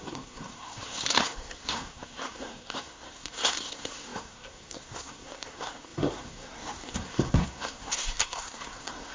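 Close-up crunching and chewing of a crispy bánh xèo (Vietnamese rice-flour pancake) wrapped in lettuce and fresh herbs: irregular crisp crackles from biting and chewing.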